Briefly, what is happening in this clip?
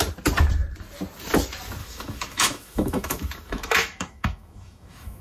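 Front door's lock and latch clicking and clunking as the door is unlocked and opened: a string of sharp clicks and knocks.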